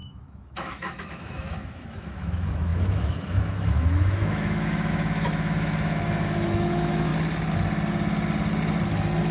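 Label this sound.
skid steer engine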